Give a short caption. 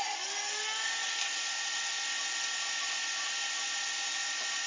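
Table saw running and ripping hardwood boards into 2-inch strips.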